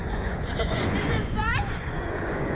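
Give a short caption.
Wind buffeting the microphone as the Slingshot ride capsule swings through the air.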